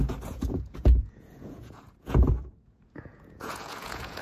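A cardboard box and a bubble-wrapped bass body being handled: a few dull thumps, the loudest about halfway through, then bubble wrap crinkling near the end.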